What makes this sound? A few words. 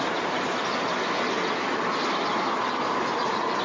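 jet engine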